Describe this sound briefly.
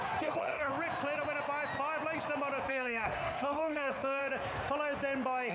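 A racecourse crowd yelling and cheering as the horses run to the finish: many voices at once, some long held shouts, with scattered sharp claps or clicks.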